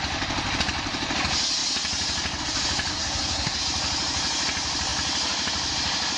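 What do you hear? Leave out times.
Stationary single-cylinder diesel engine running steadily, driving a large circular saw blade that rips through a young coconut-wood log, the saw's hiss layered over the engine's firing.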